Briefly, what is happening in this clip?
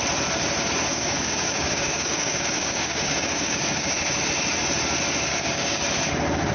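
Table-mounted circular sawmill blade ripping gempol wood into boards: a steady machine drone under the high, rushing sound of the blade in the cut.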